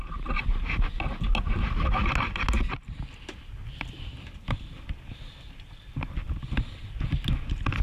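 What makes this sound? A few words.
handling noise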